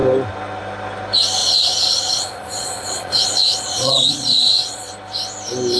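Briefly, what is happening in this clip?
A small metal lathe runs at steady speed with a hum, boring out the bore of a brass axle pump body in a light cut.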